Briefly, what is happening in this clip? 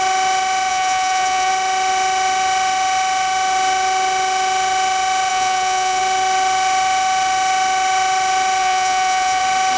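Surface grinder with a Harig Grind-All fixture running with a steady high whine.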